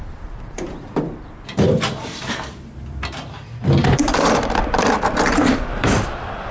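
An irregular run of sharp knocks and clatters: a few single hits early, then a dense, louder flurry of them lasting about two seconds that stops shortly before the end.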